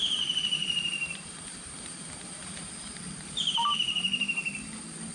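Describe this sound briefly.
A repeated animal call from the streamside forest.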